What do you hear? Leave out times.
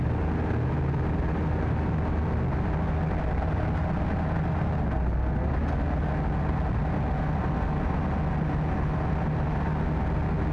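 Sherp ATV's Kubota four-cylinder diesel engine running steadily under load as it drives through mud and water, heard from inside the cab.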